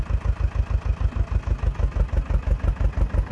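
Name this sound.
tractor engine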